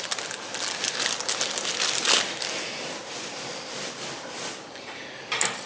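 Clear plastic parts bag crinkling as gloved hands open it and handle the small parts inside, with scattered light clicks and a few sharper clicks about five and a half seconds in.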